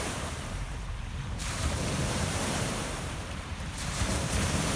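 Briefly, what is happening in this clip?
Small Lake Ontario waves breaking and washing over a pebble beach.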